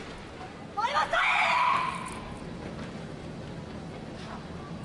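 A woman's single loud shout about half a second in, a karateka calling out the name of her kata, Oyadomari no Passai, which rings briefly in the arena. After it only the low, steady murmur of the hall remains.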